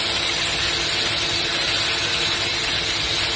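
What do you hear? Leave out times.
TIG welding arc burning steadily on a steel pipe while filler rod is fed in by hand, an even hiss.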